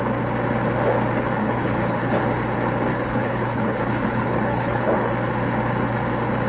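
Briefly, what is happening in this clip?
Handheld gas torch burning steadily with a constant hissing roar of its flame, broken by a few short, irregular clicks.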